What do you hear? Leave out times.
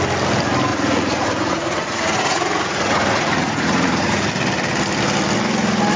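Modified 4x4 pickup trucks' engines running loud and revving as they drive through a mud bog pit, the engine pitch rising and falling several times.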